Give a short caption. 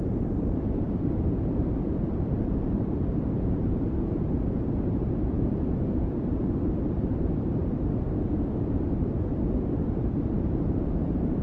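Steady, unchanging low rumbling noise, laid on as a calming background sound track.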